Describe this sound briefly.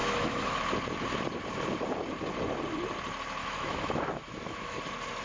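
Detroit six-cylinder turbo diesel engine of a Case 1085B Cruz Air wheel excavator running.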